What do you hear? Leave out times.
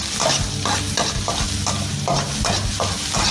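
Chopped garlic frying in a metal wok, sizzling steadily.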